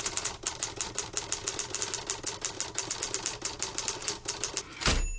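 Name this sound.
typewriter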